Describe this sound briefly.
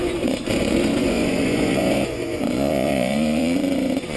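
Husqvarna WRE 125 two-stroke enduro engine, with a Giannelli exhaust, heard from the rider's helmet camera, revving up and dropping back again and again as the rider works the throttle and gears.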